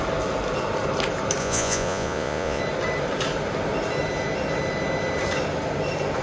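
Steady workbench room noise with a low thump near the start and a few light clicks, made while a power-supply MOSFET is being checked with multimeter probes.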